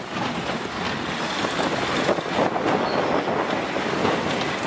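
Ride-on sound of a portable fairground roller coaster: the car's wheels rumble and rattle continuously along the steel track.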